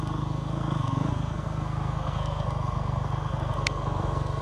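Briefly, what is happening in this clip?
Off-road motorcycle-type engine running and revving up and down as it rides a muddy trail, with scraping and clattering from mud, water and debris hitting the machine.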